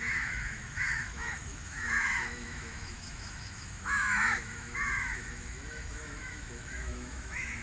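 Crows cawing to each other, a string of separate caws with gaps between them, the loudest about four seconds in.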